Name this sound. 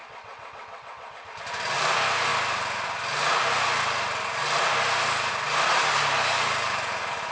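motorcycle exhaust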